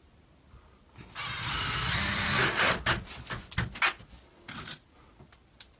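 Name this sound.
cordless drill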